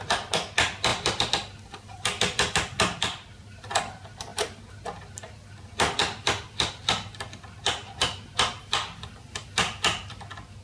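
Rotary time-base selector switch of a C1-118 analog oscilloscope clicking through its detent positions, in quick runs of sharp clicks with short pauses between them.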